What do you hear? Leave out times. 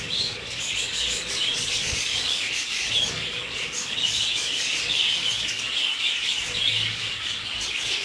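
Budgerigars chattering: a continuous dense twittering of many birds together.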